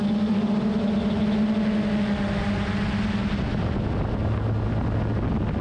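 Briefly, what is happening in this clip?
Traxxas Aton quadcopter's motors and propellers droning steadily in flight, the higher tones wavering up and down as the throttle changes.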